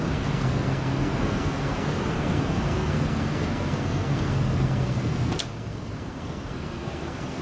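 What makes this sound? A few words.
level crossing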